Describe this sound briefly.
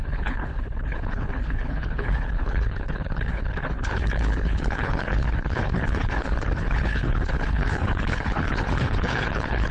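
Steady, loud rumbling noise with a dense crackle through an outdoor camera's microphone while the camera shakes in an earthquake.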